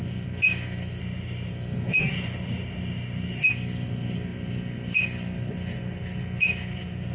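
A 1500-watt pure sine wave inverter chirps its overload warning: five short, high beeps about a second and a half apart, over the low steady hum of a 1000-watt microwave running on it. The chirping signals that the load, about 1.7 kW, is above the inverter's rating.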